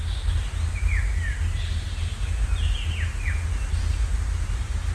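Wild bird calling: a quick run of high notes at the start, then several short chirps that drop in pitch, about one and a half and three and a half seconds in. Under it runs a steady low rumble.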